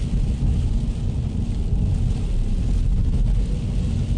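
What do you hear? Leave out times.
Steady low rumble of a car driving on a rain-soaked road, heard from inside the cabin, with a hiss of tyres and water spray.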